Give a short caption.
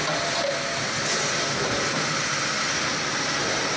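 Horizontal metal-cutting band saw running steadily.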